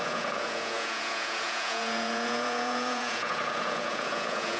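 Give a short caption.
Porsche 718 Cayman GTS's naturally aspirated 4.0-litre flat-six being revved with the car stationary.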